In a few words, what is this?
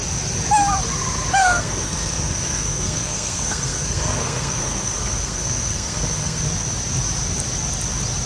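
animal call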